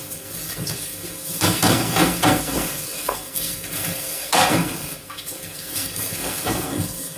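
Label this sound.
tap, knife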